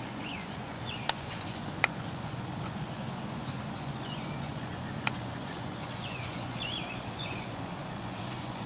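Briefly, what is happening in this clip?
Steady high-pitched insect chorus in the woods, broken by a few sharp clicks.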